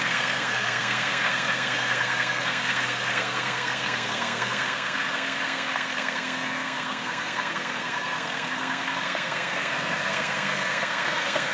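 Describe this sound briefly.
Truck-mounted forklift's engine running steadily at idle.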